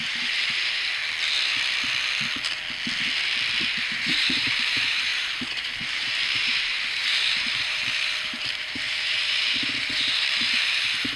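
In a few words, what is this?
robot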